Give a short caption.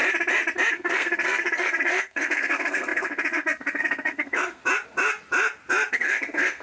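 Ducks quacking: long runs of rapid, evenly repeated quacks, broken by a few short pauses.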